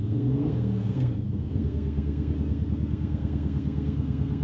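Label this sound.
V8 engine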